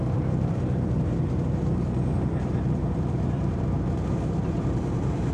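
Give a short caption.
Interior sound of a 2009 Alexander Dennis Enviro 400 (Trident 2) double-decker bus under way.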